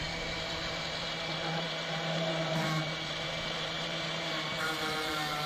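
A hand-held cordless power tool's electric motor running continuously at a steady whine while it works on the damaged plastic CVT variator cover of a Can-Am 6x6. Its pitch sags slightly near the end.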